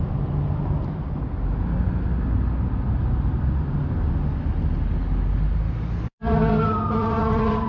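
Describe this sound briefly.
Street traffic noise.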